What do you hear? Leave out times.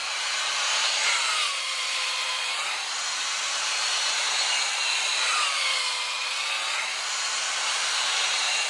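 Electric drill driving a spiral auger stirrer through a bucket of crystallising honey, stirring it so it sets fine-grained. The motor runs continuously.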